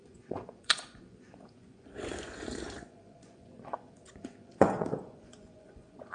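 A glass of latte set down on a wooden tabletop with one sharp knock about four and a half seconds in, the loudest sound here. Around it are scattered small clicks and, about two seconds in, a short spell of crunching like almonds being chewed.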